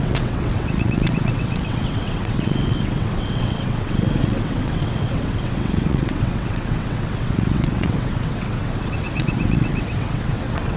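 Sleeping domestic cat purring, a low rumble that swells and fades about once a second with each breath.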